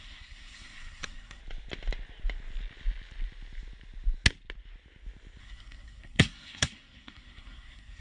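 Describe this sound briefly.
Consumer fireworks going off.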